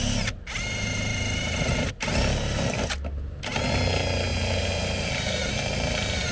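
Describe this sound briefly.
Cordless drill with a step drill bit cutting holes through the vehicle's sheet steel: a few short trigger blips.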